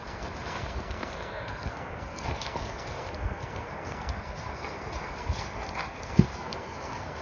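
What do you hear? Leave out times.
Two dogs scuffling and stepping about over stony ground and brush in play, a scatter of soft thuds, ticks and rustles.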